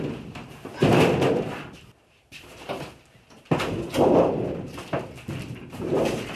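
Irregular knocks, thumps and rattles as a large curved interior wall panel is pushed up overhead and worked into place by hand, with several loud clusters of knocking.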